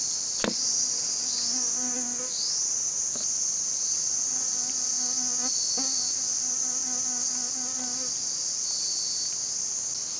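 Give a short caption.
Forest insect chorus.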